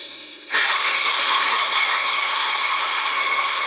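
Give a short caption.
Electric motor and reduction gearbox of a 1/10-scale RC4WD Desert Runner truck whining as it drives.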